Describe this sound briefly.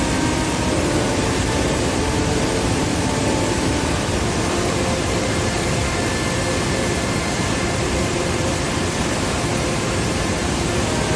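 Loud, steady roar of torrential whitewater: dam spillway discharge churning through the channel in large standing waves.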